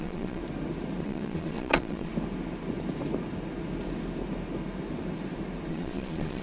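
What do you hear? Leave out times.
Parked vehicle's engine idling steadily, a low even hum heard from inside the cab.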